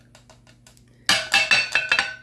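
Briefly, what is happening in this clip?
A few faint taps.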